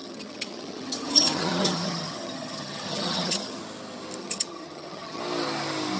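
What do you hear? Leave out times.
Several sharp metal clicks and taps as small parts and a pulley are fitted by hand onto an old electric hand planer.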